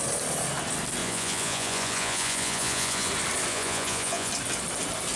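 Steady roadside traffic noise, with faint clinks of steel bowls and plates at the counter.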